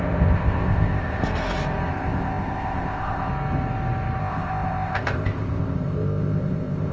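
Goodway GS-280 LMY CNC lathe running: a low hum with a steady high whine that cuts off about four and a half seconds in, with a couple of sharp clicks as it stops and a brief hiss a little earlier.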